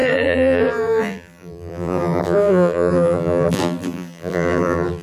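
Newfoundland puppy growling in play, a wavering pitched growl in three bouts, with a sharp tap about three and a half seconds in.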